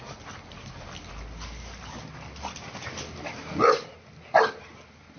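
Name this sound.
dog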